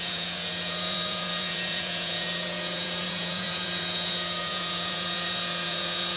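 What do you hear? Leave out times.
KY202 toy coaxial RC camera helicopter in flight.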